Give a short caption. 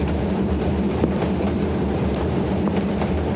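A passenger train running steadily along the track, with the wheels clattering over the rail joints.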